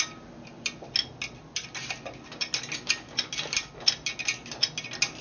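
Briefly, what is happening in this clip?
Hand tools working on bolts: a ratchet wrench clicking quickly.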